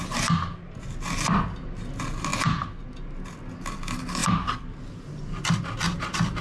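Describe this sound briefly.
Kitchen knife slicing a red onion on a wooden cutting board.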